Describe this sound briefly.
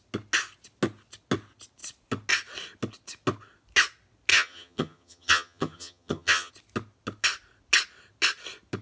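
Solo human beatboxing.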